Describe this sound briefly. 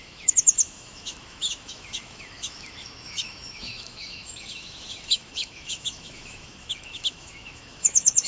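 Small songbirds, house finches and sparrows among them, chirping while they feed at a seed-covered wooden picnic table: short high chirps and quick trills, mixed with sharp taps on the wood.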